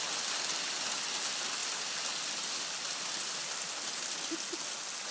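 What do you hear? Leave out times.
Hail falling heavily on pavement and parked cars: a dense, steady hiss of many small hits.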